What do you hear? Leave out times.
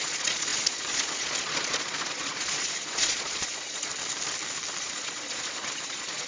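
Bicycle tyres rolling over a loose gravel track.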